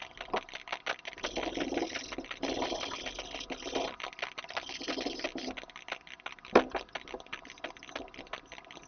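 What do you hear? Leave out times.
Pencil and paper blending stump rubbing and scratching on drawing paper in quick shading strokes.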